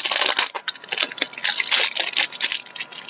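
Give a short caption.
Foil wrapper of an Upper Deck hockey card pack crinkling and tearing as it is opened by hand, in quick bursts of crackle.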